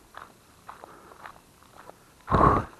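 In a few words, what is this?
footsteps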